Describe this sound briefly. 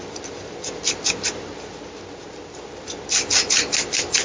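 Scratching strokes raking a dry, flaky scalp through the hair to loosen dandruff: short bursts of several quick, crisp strokes, about seven bursts, with pauses between.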